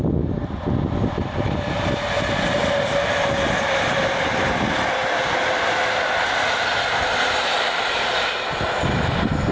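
Electric-hauled PKP Intercity passenger train passing close at speed: a loud, steady rush of carriages and wheels on the rails that swells about one and a half seconds in and eases near the end, with a faint steady whine over it.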